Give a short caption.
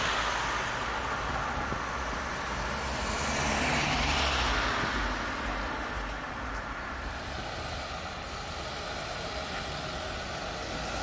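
Street traffic.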